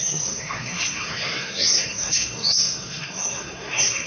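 A small bird giving short, high, rising chirps, about six in a row spaced half a second to a second apart, over a faint low hum.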